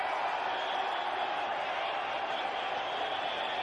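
Cricket stadium crowd cheering, a steady dense noise that carries on without a break.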